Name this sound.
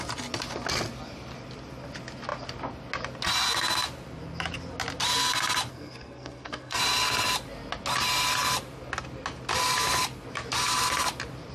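electric screwdriver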